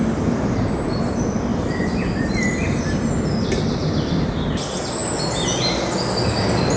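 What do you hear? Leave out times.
Many small woodland birds singing and chirping in the tree canopy over a steady background hiss.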